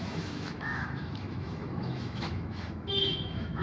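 A short, high-pitched call about three seconds in, over a faint steady outdoor background.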